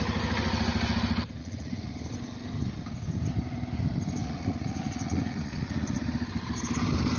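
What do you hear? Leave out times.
Bajaj Pulsar 150's single-cylinder engine running as the bike is ridden over a rough dirt track, loud from the rider's seat.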